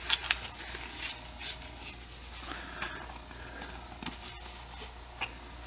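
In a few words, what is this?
brake parts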